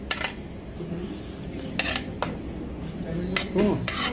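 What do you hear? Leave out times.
A fork clinking and scraping against a plate of noodles: a scatter of sharp clicks over restaurant background chatter.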